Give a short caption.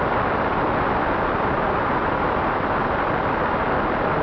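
Volantex Ranger FPV plane in cruising flight, heard from its onboard camera: a loud, steady rush of wind and pusher-propeller noise with a faint, even electric-motor whine underneath.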